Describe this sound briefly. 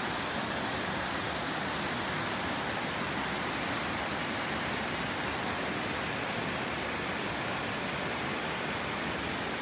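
Water pouring over a small concrete dam's spillway and churning into white water below.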